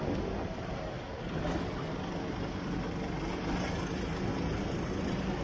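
Go-kart engine running on throttle, heard from the driver's seat over a steady rush of wind and wet-tyre spray. The engine eases off briefly about half a second in, then picks up again.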